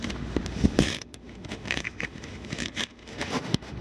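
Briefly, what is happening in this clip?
Handling noise from a camera being moved and set up: irregular clicks, knocks and rubbing.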